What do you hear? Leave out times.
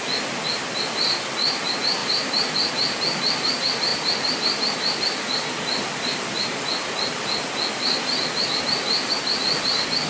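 Outdoor forest ambience.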